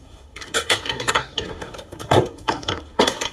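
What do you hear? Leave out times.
Metal cutlery clinking and knocking against a ceramic plate as toast and a knife are set down.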